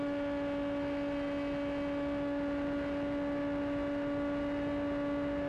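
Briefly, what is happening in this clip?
Model airplane's motor and propeller, close to the onboard camera, throttling up for takeoff.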